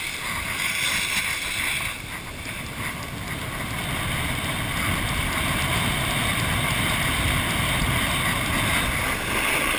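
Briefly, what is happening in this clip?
Snowboard sliding down a groomed slope: the base and edges scraping over packed snow in a steady hiss.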